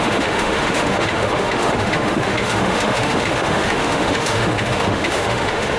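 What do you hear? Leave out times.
Steam locomotive Spreewald running, heard close to its driving wheels and motion: a steady clatter of the running gear and rails, with frequent sharp clicks and knocks.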